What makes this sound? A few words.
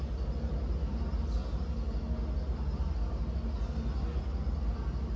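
rumble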